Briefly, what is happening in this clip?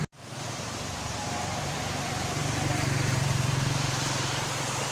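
Steady rush of spring water flowing out of a concrete outlet into a small stream.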